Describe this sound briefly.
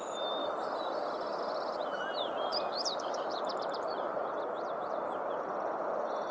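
Birds chirping over a steady low hum.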